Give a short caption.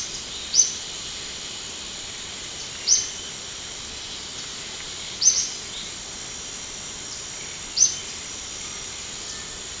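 Outdoor woodland ambience: a steady high-pitched insect drone.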